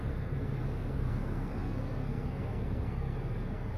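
Steady low hum inside the cabin of a Kia Optima with the car switched on and running.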